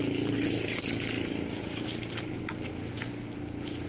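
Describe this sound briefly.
Plastic shrink wrap crinkling and crackling as it is pulled off a hair-mask jar by hand.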